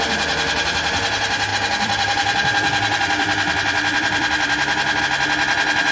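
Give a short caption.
Electric soybean dehulling machine running steadily: a motor hum under a dense, rapid rattle as dried soybeans are cracked and their skins stripped.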